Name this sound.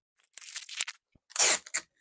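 balloon handling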